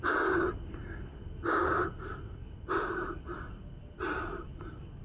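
A man breathing heavily and audibly, five sharp breaths about every second and a half, the first the loudest.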